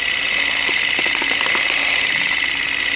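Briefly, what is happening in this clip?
A steady high-pitched whine that holds at one level throughout.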